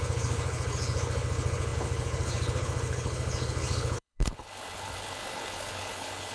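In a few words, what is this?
motorcycle engine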